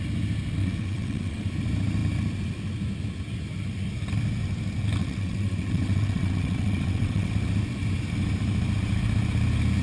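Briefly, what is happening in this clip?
Motorcycle engines running at parade pace, heard from the rider's helmet: the ridden bike's engine note swells and eases with the throttle, with other motorcycles close by.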